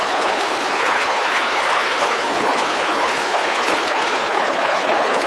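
Steady rush of air over a jumper-worn camera's microphone during a parachute descent under an open canopy, with no change in level.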